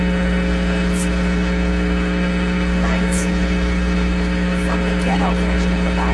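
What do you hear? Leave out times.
Steady electrical hum with many overtones, strongest in the low range, with faint voices now and then.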